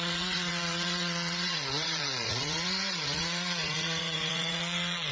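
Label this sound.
chainsaw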